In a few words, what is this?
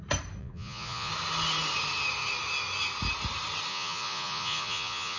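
hammer and angle grinder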